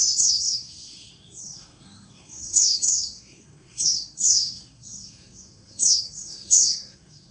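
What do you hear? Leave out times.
Female white-eye (pleci) calling noisily.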